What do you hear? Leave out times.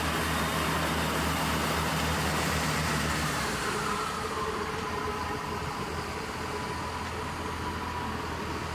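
Diesel multiple unit running through the station.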